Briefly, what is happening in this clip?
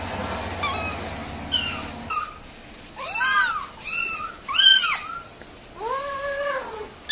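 A young kitten meowing over and over: about eight short, high-pitched mews, each rising and falling in pitch.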